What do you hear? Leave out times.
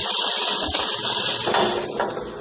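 Fried rice noodles sizzling in a hot nonstick wok while a spatula scrapes them out onto a glass plate, with a few sharp clinks of the spatula against wok and plate.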